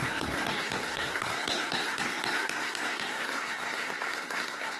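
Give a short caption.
Audience applauding.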